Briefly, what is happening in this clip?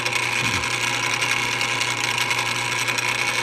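Electric motor and belt-driven Reeves variable-speed pulley drive of a Jet JWL-1236 wood lathe running with a steady hum and whine.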